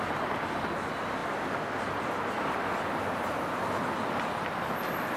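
Steady city street noise, mainly road traffic passing, an even, unbroken wash of sound.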